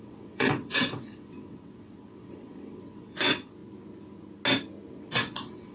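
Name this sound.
spoon and bowl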